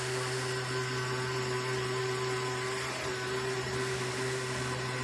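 AOKE DCZ70 flatbed CNC cutting machine running as its tool head travels over a board: a steady whirring hum with a constant low drone and a steady mid-pitched tone.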